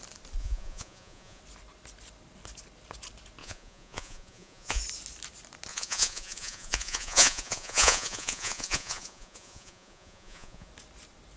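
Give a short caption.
Foil wrapper of a Panini Contenders hockey card pack being crinkled and torn open by hand.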